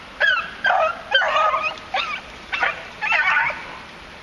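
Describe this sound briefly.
Beagles baying on a rabbit's trail.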